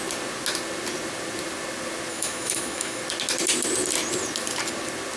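Small, sharp metallic clicks of a hook pick lifting the pin-tumblers, anti-pick pins among them, inside a GEGE pExtra euro cylinder. A few single clicks come first, then a quick run of clicks about three and a half seconds in.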